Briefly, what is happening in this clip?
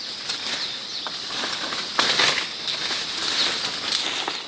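Chit (broom grass) stalks and leaves rustling and crackling as they are handled and cut in a dense thicket, with frequent sharp snaps of stems.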